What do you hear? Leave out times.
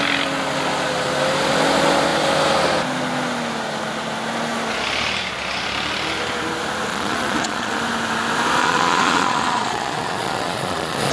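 GAZ-66 4x4 truck's engine running under load as it drives off-road, its pitch rising and falling with the throttle.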